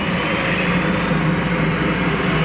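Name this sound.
turboprop engine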